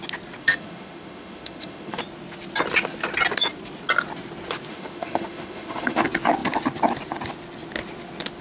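Light clinks and taps of a metal teaspoon and a metal screw lid against a glass jar, then cloth rubbing as the hot lid is screwed onto the sterilized jar through a towel.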